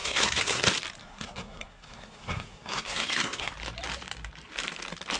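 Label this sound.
plastic packaging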